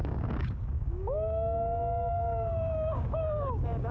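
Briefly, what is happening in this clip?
Loud, steady freefall wind roar buffeting the camera microphone during a tandem skydive, with wordless yells and whoops rising and falling over it.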